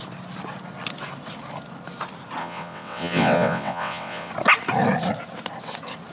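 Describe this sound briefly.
Two dogs wrestling: soft scuffling and scattered ticks from paws and collars.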